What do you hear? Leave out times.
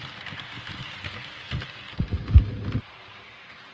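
Bachmann HO scale model diesel locomotive running fast along sectional track: a steady whirring rattle of its motor and wheels.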